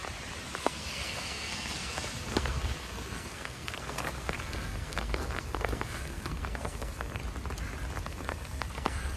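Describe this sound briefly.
Steady rain falling, with many individual drops ticking close by over a low rumble.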